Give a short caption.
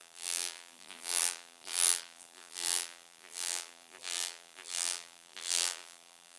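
A hard chalky lump scratching letters into a dusty bare floor, a stroke at a time.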